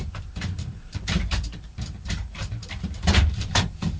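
A run of rustles, knocks and clicks from inkjet photo paper being handled and laid into a printer's paper cassette, loudest about three seconds in.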